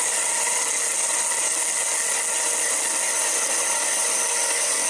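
Low-powered electric saw running steadily as its fine blade slowly cuts through steel: a constant high hiss with a faint hum underneath.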